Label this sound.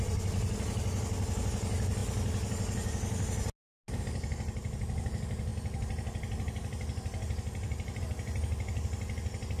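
engine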